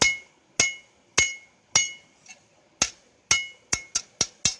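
Hand hammer striking a steel blade flat on an anvil while the tang is forged into shape. About ten metallic blows, each ringing briefly, come roughly every half second, then quicken into a fast run of taps near the end.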